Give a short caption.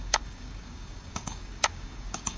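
Computer mouse button clicking.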